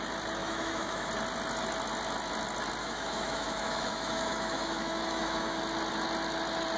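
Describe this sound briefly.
Tractor engine running and driving the Tornado 400 air-blast sprayer's 670 mm fan while it sprays: a loud, steady rush of air with a constant hum under it.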